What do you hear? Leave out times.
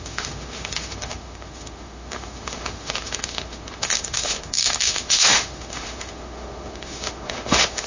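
A Pokémon card promo pack's wrapper crinkling in the hands and being torn open.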